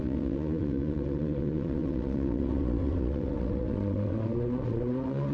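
A Suzuki GSX-S1000's inline-four engine running in place and revved with the throttle, its pitch climbing from about four seconds in.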